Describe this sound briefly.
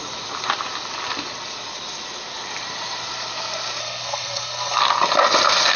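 Fresh mussels in their shells tipped from a plastic colander into a metal cooking pot, the shells clattering against each other and the pot.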